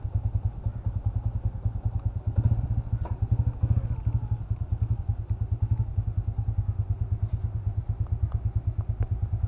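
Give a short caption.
Honda CG 125's single-cylinder four-stroke engine idling with a fast, even beat.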